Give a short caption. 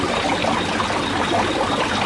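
Water running steadily out of a bamboo pipe and splashing into a pond, a continuous trickling pour.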